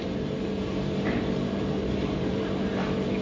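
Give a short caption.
Steady low restaurant hum.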